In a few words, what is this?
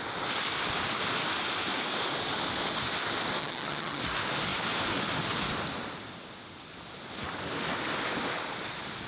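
ocean waves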